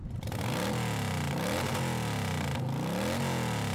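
An engine revving up and down repeatedly, its pitch rising and falling several times in a row.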